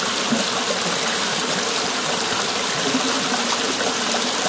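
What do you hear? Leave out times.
A creek flowing steadily over rocks, a constant rushing trickle.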